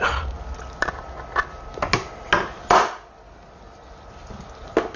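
Pasted paper backscene being pressed and smoothed onto a wall by hand: a run of short taps and paper rustles. The loudest is a sharp rustle about two and a half seconds in, followed by a short lull and then two more taps.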